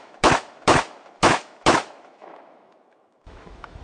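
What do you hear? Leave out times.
Pistol shots fired in rapid strings of many shots, separated by short pauses. Many hits set steel targets ringing with a metallic clang.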